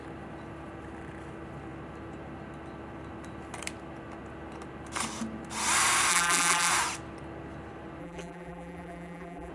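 Cordless drill driver with a 3 mm hex bit running steadily for about a second and a half, backing out the back bolt of a press brake punch. A couple of short handling noises come a little before it.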